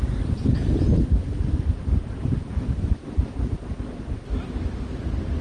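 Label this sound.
wind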